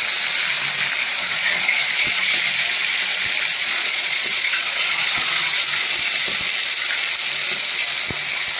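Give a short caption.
Marinated fish deep-frying in hot oil in an aluminium kadai.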